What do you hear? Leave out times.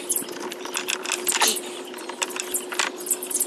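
Irregular small clicks and rattles of tail-light bulb holders and their wiring being handled and twisted in the light housing.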